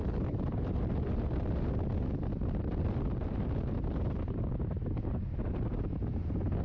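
Steady wind noise buffeting the microphone of a camera on a moving motorcycle, with the motorcycle's engine and tyre noise underneath.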